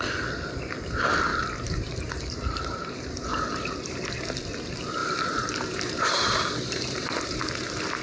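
Light rain beginning over a swollen, fast-flowing river: a soft steady wash with scattered ticks of drops and several brief noisy swells, the strongest near the start and about two-thirds of the way in.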